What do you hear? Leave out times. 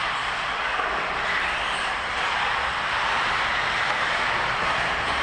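1/8-scale radio-controlled buggies racing on an indoor dirt track.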